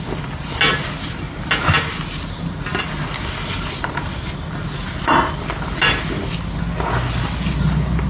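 Hands kneading and squeezing moist lentil and bulgur köfte mixture in a stainless steel bowl: faint squishing with several sharp clicks, the loudest about five seconds in.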